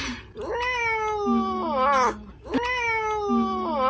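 Mackerel tabby cat yawning out loud: two long, drawn-out cries, each falling in pitch and wavering at the end.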